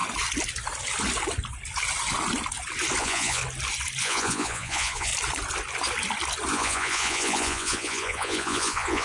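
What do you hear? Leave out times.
Feet wading through shallow seawater, sloshing and splashing with each step.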